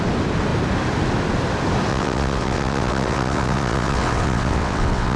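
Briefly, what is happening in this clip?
Ocean surf breaking and washing up the beach: a steady rush of water noise.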